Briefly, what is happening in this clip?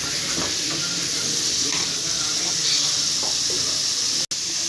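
Sliced onions sizzling as they sauté in hot coconut oil in a metal kadai, with occasional scrapes and taps of a wooden spatula stirring them.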